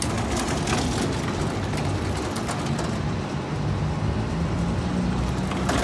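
Loaded steel trolley rolling on small caster wheels over asphalt: a steady rumble with a few clicks and knocks, near the start.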